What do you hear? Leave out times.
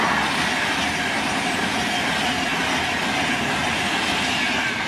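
Locomotive-hauled electric passenger train passing at speed: the rush of wheels on rail and air builds as it approaches, is loudest while the coaches go by.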